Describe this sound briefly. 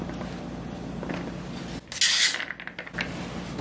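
Diced carrot pieces being scraped and slid across a plastic cutting mat with a chef's knife and hand, after a couple of final knife taps.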